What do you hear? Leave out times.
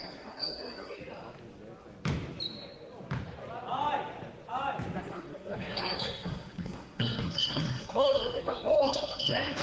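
Basketball game play on a wooden court in a large, echoing sports hall: the ball bouncing as it is dribbled, short high squeaks of shoes on the floor, and players calling out to each other.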